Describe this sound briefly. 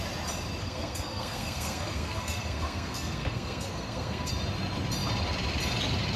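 Steam locomotive pulling out.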